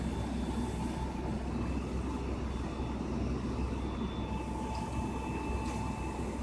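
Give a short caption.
Engines of parked fire trucks idling: a steady low rumble.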